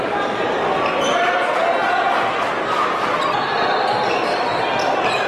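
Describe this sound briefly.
Live game sound in a large, echoing gym: a basketball dribbled on a hardwood court, with players and spectators shouting and chattering throughout.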